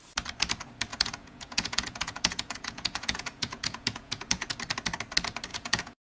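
Computer keyboard typing: a fast, uneven run of short key clicks, many a second.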